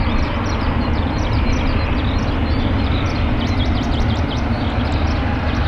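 Boeing 737-800 CFM56-7B turbofan engines running at low power on the runway, a steady rumble and hiss that fades in quickly at the start. Birds chirp over it throughout.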